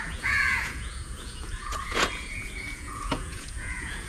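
Harsh bird calls, several short ones with the two loudest at the start, and two sharp knocks about two and three seconds in, as the wooden canoe is handled.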